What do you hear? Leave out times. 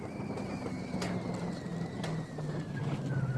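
Mountain coaster sled running on its tubular steel rails.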